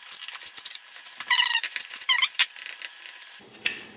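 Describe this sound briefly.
Screwdriver backing screws out of the plastic rear housing of a BMW E30 instrument cluster: many small sharp clicks and ticks.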